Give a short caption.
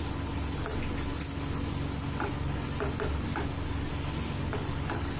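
Silicone spatula stirring and scraping a wet, milky ground-almond paste around a non-stick pan.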